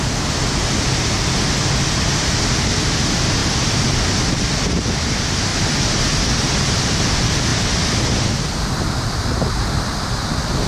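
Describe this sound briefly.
Waterfall plunging into its pool: a loud, steady rush of falling water.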